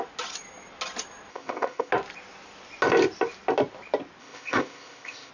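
An irregular series of sharp wooden knocks and clatters, about a dozen, as things are handled and set down on a wooden bench. The loudest come about halfway through and near the end.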